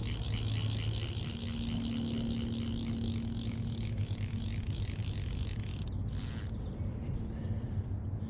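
Fly reel's click-and-pawl drag clicking rapidly and evenly as line runs through it while a hooked trout is brought in; it stops about six seconds in.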